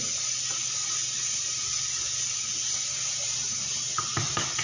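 Steady background hiss with a low hum, and a few light taps near the end as hands roll dough on a granite countertop.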